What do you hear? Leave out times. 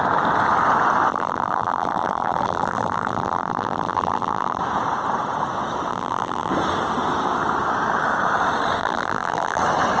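Steady street traffic and vehicle engine noise.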